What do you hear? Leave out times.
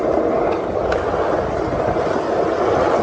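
Skateboard wheels rolling on street asphalt: a steady, loud rumble with a few faint clacks, heard from a rider's board on the move.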